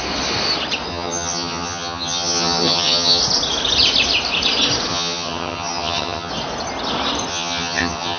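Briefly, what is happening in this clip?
Songbirds singing in several short phrases of rapid chirping notes over steady outdoor background noise.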